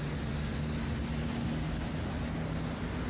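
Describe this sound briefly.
Steady street traffic noise with wind rushing on the microphone and a faint low engine-like hum running through it.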